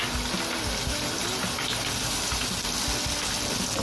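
Battered chicken pieces on skewers deep-frying in a pan of hot oil: a steady sizzle scattered with small crackles.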